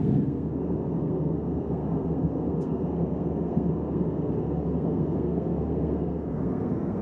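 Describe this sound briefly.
Steady in-flight cabin rumble of an Airbus A319-131, the noise of its IAE V2500 engines and the airflow over the fuselage, heard from a window seat.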